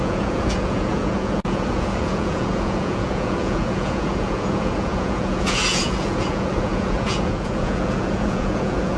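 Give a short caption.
Steady cabin drone inside a Boeing 777-300ER airliner.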